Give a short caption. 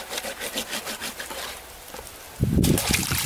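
Water pouring and dribbling out of a woven basket onto the ground as a small pond is bailed out, with drips trickling between scoops.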